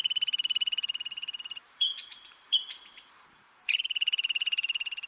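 Squirrel chattering: two long, rapid, high-pitched trills, each a second and a half or so, with a couple of short chirps between them and another trill starting at the very end.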